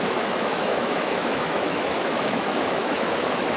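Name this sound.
stream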